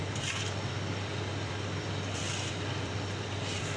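Borewell drilling machine running steadily with a low, even hum, and a few short bursts of hiss over it.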